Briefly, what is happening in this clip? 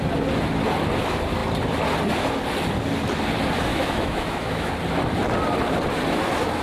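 Horstman Tristar 36 trimaran under sail: wind buffeting the microphone over a steady rush of water along the hulls.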